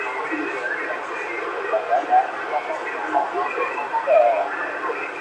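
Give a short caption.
Voices of distant CB stations received on the 27.625 MHz channel and played through a Yaesu FT-450 transceiver, narrow and tinny like radio audio, broken up and half-buried in a steady hiss of static.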